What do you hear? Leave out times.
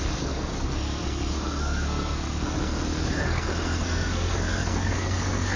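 Riding a two-wheeler through city traffic: its engine hums steadily under constant wind and road noise, while vehicle horns give short toots several times.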